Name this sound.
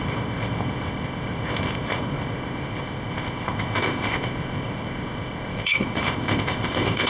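cat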